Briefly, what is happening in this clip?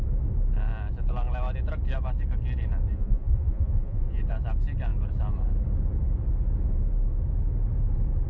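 Steady low drone of road, tyre and engine noise inside the cabin of a 2014 Suzuki Karimun Wagon R with a 1.0-litre three-cylinder engine, cruising at highway speed on a toll road. Bursts of talk are heard over it.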